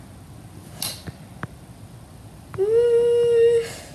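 A person humming one steady held note, a short "hmm" that rises slightly at its start and lasts about a second near the end, after a soft click about a second in.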